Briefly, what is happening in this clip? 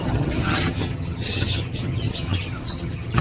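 Chickens calling in short bursts.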